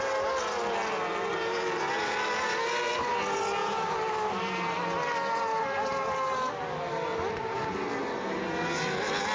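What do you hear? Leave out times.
Racing sidecar outfits' engines running hard through a bend, several at once. Their pitch rises and falls over and over with throttle and gear changes.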